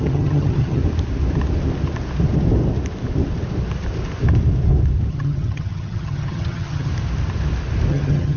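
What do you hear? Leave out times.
Steady rain during a thunderstorm, with a deep rumble of thunder that swells and eases several times, and scattered sharp taps of raindrops landing close by.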